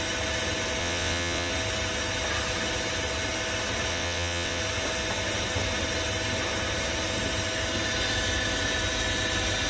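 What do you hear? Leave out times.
Takamaz X-15 CNC lathe running, its spindle and chuck spinning a workpiece while a turning tool cuts it.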